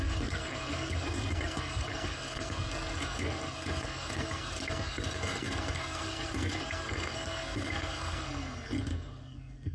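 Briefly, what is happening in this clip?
Electric hand mixer running, its wire beaters whisking pancake batter in a metal bowl with frequent clicks as they knock the bowl's sides.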